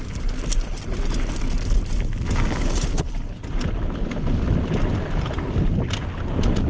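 Mountain bike descending a dirt trail: wind buffeting the head-mounted microphone with a steady low rumble, over which the bike clatters with many short sharp clicks and knocks.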